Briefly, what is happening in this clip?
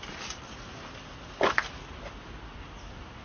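Light clicks and knocks from a handheld camera being carried while the operator walks on grass.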